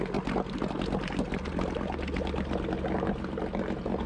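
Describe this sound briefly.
Mariner 8 hp twin-cylinder outboard, built by Yamaha, running steadily out of the water after its first start from storage.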